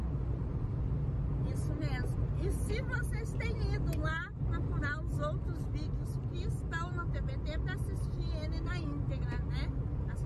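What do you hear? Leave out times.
A woman talking inside a moving car, over the steady low rumble of road and engine noise in the cabin.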